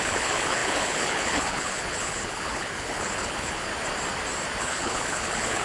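Steady hiss of air rushing past the nose-mounted camera of a Talon RC plane in flight, with a thin high whine faintly over it.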